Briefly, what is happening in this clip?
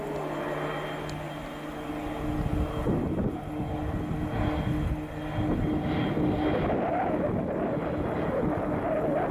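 Beechcraft King Air C90A's twin Pratt & Whitney PT6A turboprops running at power on the takeoff roll: a steady propeller and turbine drone with held tones.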